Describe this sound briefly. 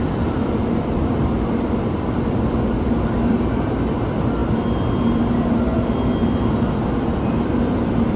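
A Tokaido Shinkansen train standing at the platform: a steady low hum over an even rushing noise, with no change in pitch or level.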